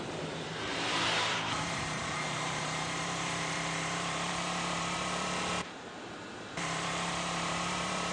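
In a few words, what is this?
motorcycle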